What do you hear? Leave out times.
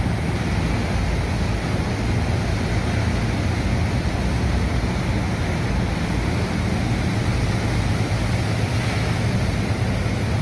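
High-pressure water jets from hoses spraying and splashing onto wet sand, washing it into slurry for the suction pump, over the steady low drone of the pump machinery.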